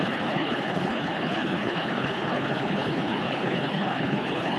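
Steady rushing noise of floodwater running across a river crossing, mixed with the drone of a road train's diesel engine as the truck drives through the water.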